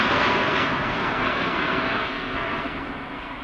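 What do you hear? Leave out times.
Boeing 787-8's twin jet engines at takeoff thrust as the airliner climbs away.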